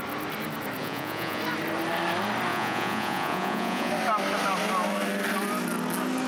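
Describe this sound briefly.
Several folkrace cars racing around a dirt track, their engines revving up and down in pitch as they accelerate and lift through the corners, with the sound of several cars overlapping.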